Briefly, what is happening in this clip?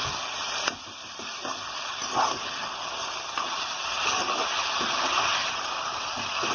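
Chopped ivy gourd and potato sizzling steadily in a hot wok while a metal spatula stirs them, scraping against the pan several times.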